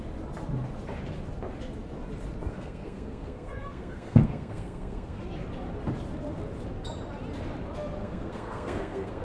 Piata Uniri - Underground, Bucharest
Piata Uniri - Underground